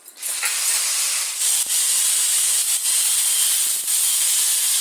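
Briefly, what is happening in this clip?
Stick (arc) welding on steel pipe.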